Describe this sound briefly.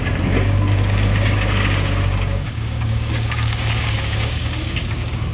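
Diesel engine of a JCB backhoe loader running steadily, revving up several times as it works.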